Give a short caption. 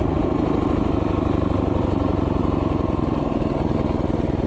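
Small motorbike engine running while riding.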